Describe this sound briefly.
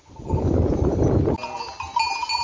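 Bells on a grazing flock of sheep ringing and clinking, over a gusting low rumble of wind on the microphone.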